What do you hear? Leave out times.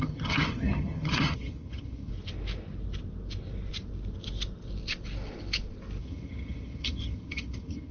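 Chef's knife cutting and paring daikon radish on a plastic cutting board.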